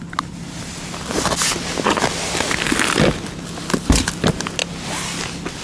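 Rustling of winter clothing and handling noise as an ice angler shifts and moves about, with scattered clicks and knocks. The loudest is a dull thump about four seconds in.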